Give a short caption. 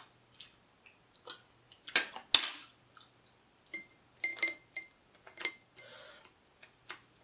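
Scattered small cracks, wet clicks and squishes of a cooked blue crab's shell and legs being pulled apart by hand.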